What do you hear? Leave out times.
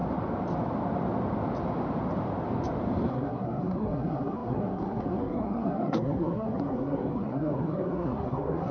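Steady road-traffic rumble from the cable-stayed expressway bridge overhead, with scattered faint clicks.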